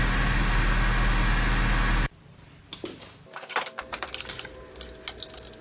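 2004 Honda Civic's D17 four-cylinder engine idling with a cylinder-3 misfire (code P0303), heard from inside the cabin. It cuts off abruptly a little over two seconds in, and faint scattered clicks and taps follow as hands handle the plastic ignition coil packs on top of the engine.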